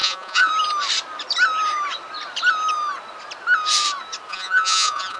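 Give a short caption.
Chorus of songbirds.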